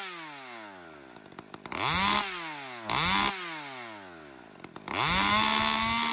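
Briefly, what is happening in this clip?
Ported big-bore two-stroke chainsaw being revved in the air.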